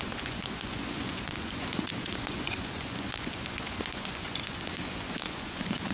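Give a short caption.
Wood fire crackling in a small wood-burning camp stove, the BondStove Mini.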